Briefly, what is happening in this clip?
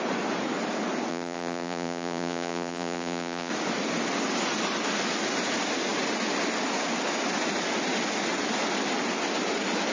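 Steady rush of water from a river in flood, swollen by heavy rain.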